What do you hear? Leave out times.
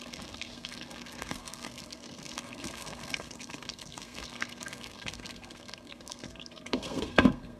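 Thick creamy korma gravy with chicken drumsticks simmering and bubbling in a nonstick pan.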